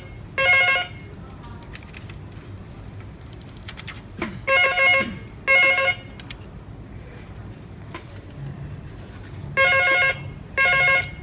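A telephone ringing in a double-ring pattern: two short rings about a second apart, repeating about every five seconds, three pairs in all.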